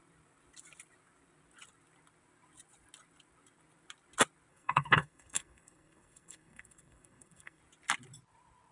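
Plastic bag crinkling and sharp knocks on a wooden cutting board as hands press down on smoked fish through the bag. There is a cluster of knocks about four and a half to five seconds in and one more near the end.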